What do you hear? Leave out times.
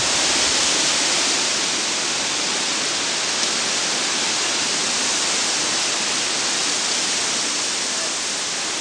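Hurricane-force storm wind rushing through trees and shrubs, a dense steady hiss of thrashing leaves and branches.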